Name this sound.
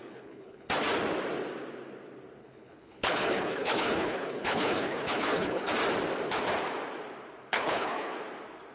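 gunshot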